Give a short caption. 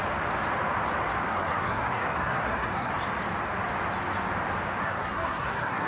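Steady outdoor background noise with short bird chirps scattered throughout.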